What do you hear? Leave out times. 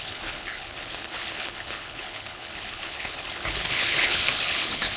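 Pork pieces sizzling in hot oil in a wok on high heat, stirred and turned with a spatula that knocks against the pan now and then.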